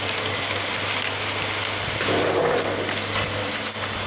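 Bench rotary enamelled-wire stripping machine running, its electric motor giving a steady hum. There are a few short ticks and a louder stretch about halfway through as the enamelled leads of toroidal choke coils are pushed into the spinning stripping head.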